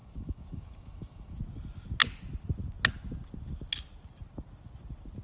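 A big Wenger Wolverine knife chopping into a fallen log: four sharp strikes over the second half, the middle three about a second apart, each ringing briefly, over a low rumble of thuds.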